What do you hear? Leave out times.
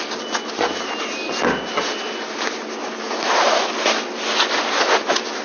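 Quilted cotton oven mitts rustling and brushing as they are pulled on and handled.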